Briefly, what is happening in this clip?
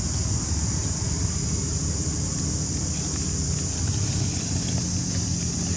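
Outdoor ambience.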